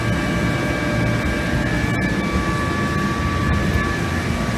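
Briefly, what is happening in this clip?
Steady machine drone: a low rumble with a few faint, even high whines over it.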